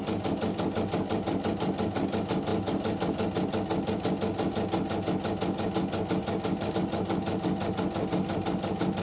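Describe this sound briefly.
CNY portable computerized embroidery machine stitching, its side cover off: a rapid, even clatter of needle strokes as the needle bar drives and the hoop shifts. It is a test run after repair of the sagging presser foot, going smoothly with no thread breaks.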